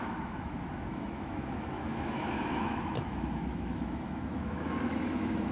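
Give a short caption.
Road traffic going by, a steady rush of passing cars that swells and fades a few times.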